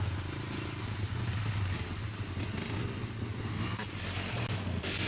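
Engines of Honda quad ATVs and a Yamaha YZ dirt bike running steadily at low revs, a loud low drone, with a burst of extra hiss near the end.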